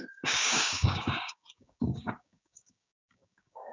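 A person sniffling and blowing the nose: a few short, noisy bursts of breath, the loudest about a second in.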